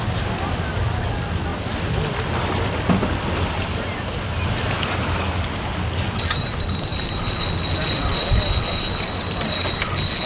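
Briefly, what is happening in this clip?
Wind buffeting the microphone over sea water.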